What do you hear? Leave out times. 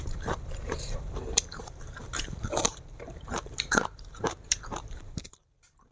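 Close-up crunching bites and chewing of raw vegetables, a dense run of irregular crisp crackles.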